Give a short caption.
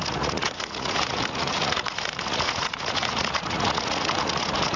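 Wind rushing over the microphone of a camera on a moving bicycle, with the hiss of tyres on wet pavement; the noise is steady with frequent brief dips.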